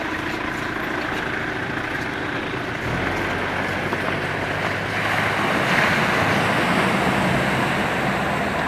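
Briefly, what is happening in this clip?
A 4x4 van's engine running under load as it wades through a deep, muddy flooded rut, with water sloshing and surging around the wheels and wind buffeting the microphone.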